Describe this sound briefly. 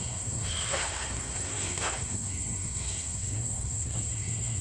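Outdoor ambience: a steady high-pitched insect drone over a low rumble, with a few faint rustles of movement.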